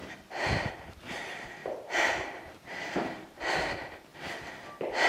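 A woman breathing hard while exercising: heavy, forceful breaths, the strongest about every one and a half seconds with quieter breaths between.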